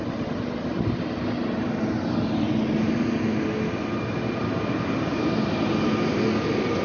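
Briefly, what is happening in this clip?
SNCF Z 23500 double-deck electric multiple unit passing close by with a steady running hum.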